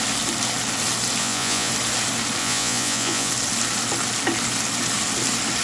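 Sliced onions sizzling in hot ghee in a stainless steel pot, stirred with a wooden spatula that gives a few light knocks against the pot.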